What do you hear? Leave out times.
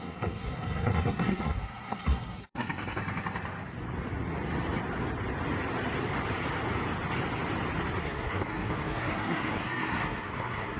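Hydraulic demolition excavators at work.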